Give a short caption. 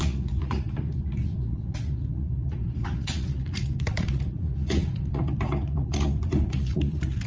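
Scattered clicks and knocks over a low rumble.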